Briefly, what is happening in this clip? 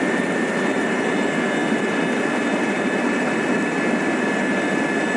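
Helicopter in flight heard from inside its cabin: a steady, loud din of engine and rotor with a thin, high, steady whine over it.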